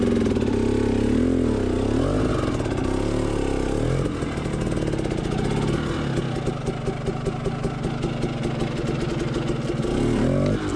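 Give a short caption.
Dirt bike engine running at low speed, its revs rising and falling again and again as the throttle is worked up a narrow eroded rut.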